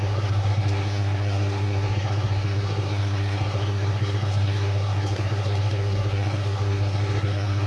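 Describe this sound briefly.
Steady low electrical hum with an even hiss over it, with a few faint ticks.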